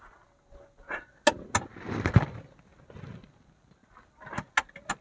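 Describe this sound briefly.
Sharp metallic clinks of hand tools on the Mitsubishi 4D56 diesel's injection pump mounting, with scraping and rustling of hands in the engine bay; the engine is not running.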